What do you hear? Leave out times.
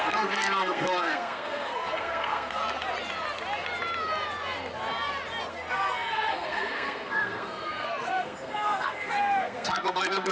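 Football stadium crowd chatter: many voices talking and calling out at once.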